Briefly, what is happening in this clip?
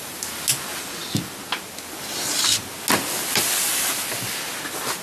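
Scattered light knocks and clicks with a couple of brief rustles.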